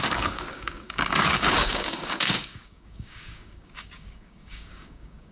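Clear plastic parts bag crinkling and rustling as black plastic caps are pulled out of it, with small hard parts clicking together; busy for about the first two and a half seconds, then only faint rustles.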